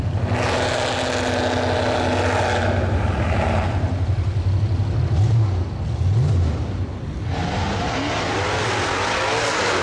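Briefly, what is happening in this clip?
Drag racing car engines.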